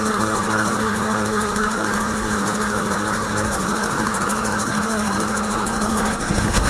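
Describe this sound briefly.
Magni M16 autogyro's engine and pusher propeller running steadily in cruise flight, a constant hum under rushing airflow noise.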